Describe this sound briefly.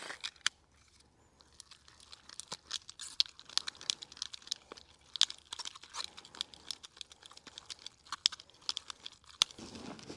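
Small hand-operated food chopper grinding sweetcorn and worms for fishing groundbait.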